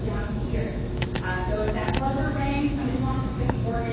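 Indistinct voices of people talking, with a few short clicks about one and two seconds in.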